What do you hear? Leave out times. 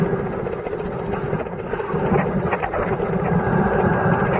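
Muffled underwater noise heard through a camera's waterproof housing: water moving and bubbling around the camera.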